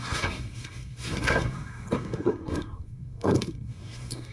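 Items being handled and set down on a wooden tabletop: light rustling and small knocks, with one sharp knock about three and a half seconds in.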